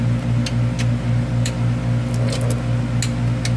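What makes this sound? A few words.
torque wrench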